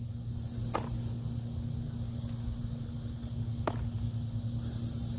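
A baseball caught twice in a game of catch: two sharp pops about half a second in and about three and a half seconds in. The second is the ball smacking into a brand-new, barely broken-in Rawlings Rev1X leather glove.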